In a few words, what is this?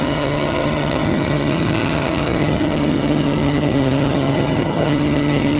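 motorcycle engine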